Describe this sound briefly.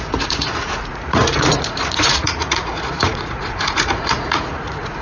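Ratcheting wrench snugging up a bolt: scattered clicks and taps of the parts being handled.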